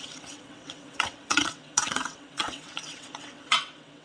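Steel spoon stirring a thick, wet semolina-and-sugar mix in a metal bowl, clinking and scraping against the bowl several times, with the loudest knock near the end. A low steady hum runs underneath.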